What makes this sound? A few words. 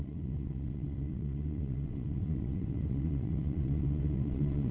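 airplane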